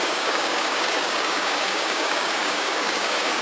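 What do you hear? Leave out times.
Water rushing and splashing onto the turning blades of the Panchakki, a Mughal-era horizontal water-mill wheel. It is a steady, unbroken rush.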